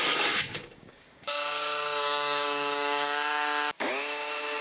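Jigsaw cutting a corrugated plastic (core flute) sheet: the motor runs with a steady whine and buzz over a hiss. It breaks off for an instant near the middle, then spins back up and cuts on. A short scraping noise comes first.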